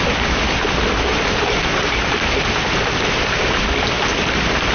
Soundscapes > Nature
Rain-Thunder June 6, 2025
Another from my front porch. Zoom H4n.
thunder, field-recording, Storm